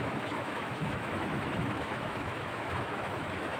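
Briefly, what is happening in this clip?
Heavy rain falling steadily, an even, unbroken rushing noise.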